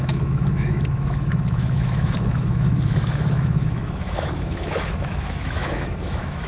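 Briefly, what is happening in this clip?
Small outboard motor running steadily as the inflatable boat trolls, with wind on the microphone.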